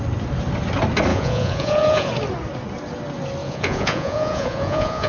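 Yale forklift driving, its motor whine slowly rising and falling in pitch over a low steady hum, with three sharp clicks or knocks.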